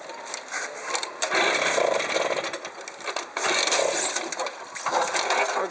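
Simson SR2 moped being pedal-started: the pedal crank, chain and 49 cc two-stroke engine turning over in rough, scraping strokes about once a second, without the engine catching and running.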